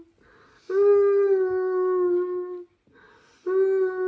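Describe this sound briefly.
Husky howling.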